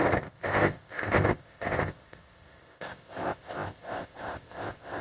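Hand saw cutting through wood, rasping back and forth: slower strokes at first, a short pause about two seconds in, then a quicker steady rhythm of about three strokes a second.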